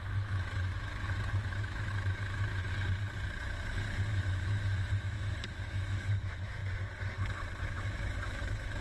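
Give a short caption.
Racing kart's engine running hard at race speed, heard from on board the kart, a loud continuous engine note with no breaks.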